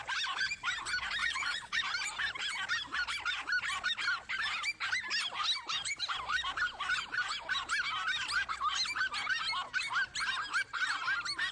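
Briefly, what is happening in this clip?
Several dogs barking and yelping frantically at once, their short, high calls overlapping into a continuous din.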